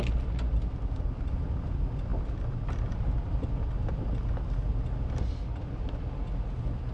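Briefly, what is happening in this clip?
Steady low rumble of a car's engine and tyres on a wet, slushy road, heard from inside the cabin while driving.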